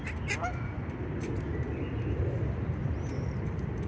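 Outdoor ambience: a steady low rumble, with a few faint short bird calls, one about half a second in and a higher one a little after three seconds.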